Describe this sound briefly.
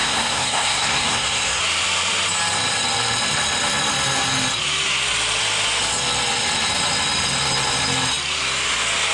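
Angle grinder with a diamond disc running non-stop and sawing into the back of a ceramic tile.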